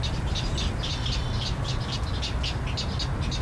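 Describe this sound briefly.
Wetland bird sounds.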